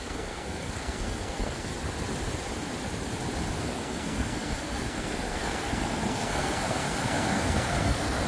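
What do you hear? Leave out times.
Storm-driven surf breaking on a beach and rock flats, with wind buffeting the microphone. It grows steadily louder.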